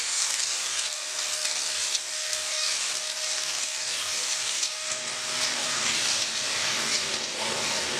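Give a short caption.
Heavy rain falling steadily. Over it, a tornado warning siren winds up in pitch and holds a steady wail.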